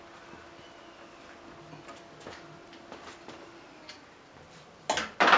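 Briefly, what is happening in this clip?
Scattered metallic clicks and clinks of a screwdriver prying at a stuck aluminium valve cover on a Honda K20 engine.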